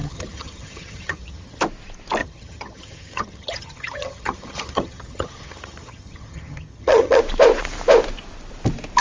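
Light taps and knocks in a small boat, with a few loud hollow knocks about six and a half seconds in, then a short steady tone just before the end.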